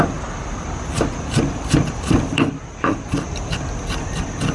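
Kitchen knife chopping on a round wooden cutting board: uneven knocks of the blade on the wood, a few a second, with one sharper strike about two and a half seconds in.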